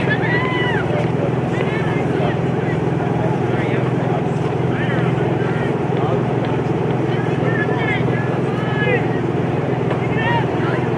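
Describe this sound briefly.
Distant, indistinct shouts and calls from players and coaches on a soccer field, coming in short scattered bursts, over a steady low mechanical hum.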